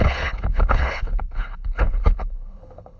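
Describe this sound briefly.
Handling noise from the camera being gripped and its mount adjusted.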